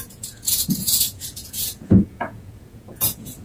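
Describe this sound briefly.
Cutlery being set down on a cloth-covered dining table: a few faint soft knocks and light clinks as spoons and forks are laid beside the plates.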